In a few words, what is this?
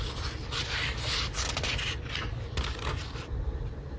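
magazine pages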